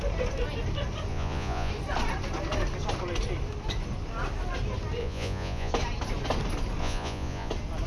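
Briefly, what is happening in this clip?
Indistinct passenger chatter over the steady low rumble of a train carriage running along the track.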